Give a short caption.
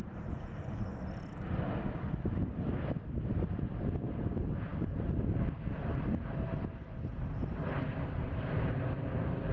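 Boeing 787 jet engines at takeoff climb thrust as the airliner passes close overhead, a continuous loud roar with whining tones that fall slightly in pitch.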